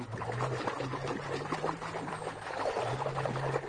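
Water splashing and sloshing in a plastic basin as a hand scrubs a toy truck under soapy water: a quick, irregular run of small splashes.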